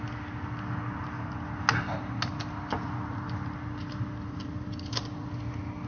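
A few faint, scattered metallic clicks and ticks as bolts are started into a transmission valve body by hand, over a steady low background hum.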